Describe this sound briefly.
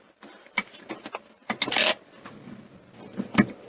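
Metal parts of a Honda P50's rear-wheel engine unit being handled and dismantled: scattered clicks and clinks.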